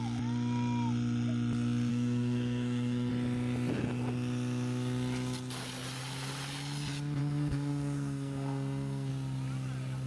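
Portable fire pump engine running steadily at high revs while the hoses deliver water, its pitch stepping up slightly about seven and a half seconds in. A shout is heard at the very start.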